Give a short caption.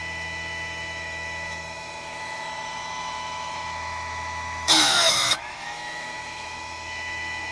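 Chicago Electric (Harbor Freight) electric chainsaw chain sharpener's motor running with a steady whine.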